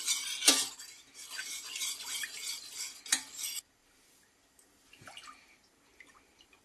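Metal spoon stirring and scraping thick yogurt and milk in a stainless steel saucepan, with sharp clinks of the spoon against the pan, as yogurt starter is worked into the milk. The scraping stops about halfway through, leaving only faint soft sounds.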